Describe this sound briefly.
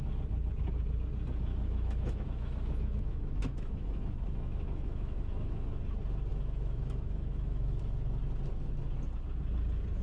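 Engine of a Volkswagen T3 van idling steadily just after a cold start, heard from inside the cab, with a few faint clicks.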